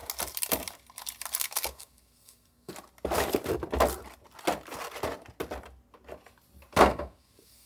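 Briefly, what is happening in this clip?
Plastic packaging crinkling and rustling in irregular bursts as frozen-food items are handled and sorted, with a few sharper knocks of containers being set down.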